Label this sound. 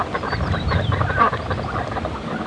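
duck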